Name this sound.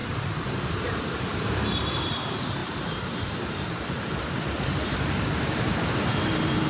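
traffic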